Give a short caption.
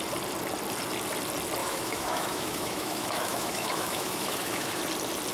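Fish fillets deep-frying in hot oil in a small cast iron Dutch oven: a steady sizzle with faint scattered pops.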